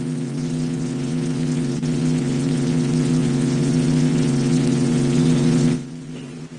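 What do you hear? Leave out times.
Steady electrical hum with a buzzy stack of overtones.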